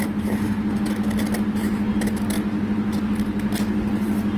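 Scissors snipping through thin old book paper, trimming it close around a card: scattered short cuts, over a steady low hum.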